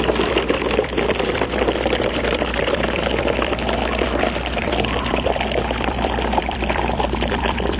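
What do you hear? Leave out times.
Liquid pouring or running in a steady stream.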